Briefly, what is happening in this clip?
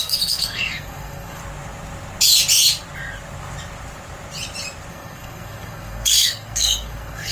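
Aviary cockatiels calling.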